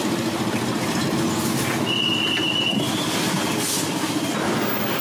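Steady low rumble of street traffic. About two seconds in, a high steady squeal starts and steps up in pitch before stopping near four seconds. A few light knocks of plastic spatulas on the steel food tray come through.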